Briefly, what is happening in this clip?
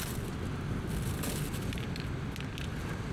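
Clear plastic bag crinkling as a hand works in it, in two spells, with a few sharp knife taps on a wooden cutting board between them as a green bell pepper is cut. A steady low rumble runs underneath.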